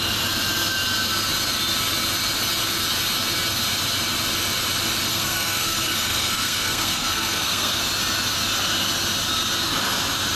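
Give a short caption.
Steady industrial machinery noise in a pipe-fabrication shop: a loud, even hiss that runs without a break.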